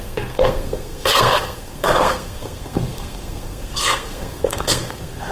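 A teaspoon stirring thick chocolate chip cookie dough in a stainless steel mixing bowl: short scraping strokes at uneven intervals, roughly one a second.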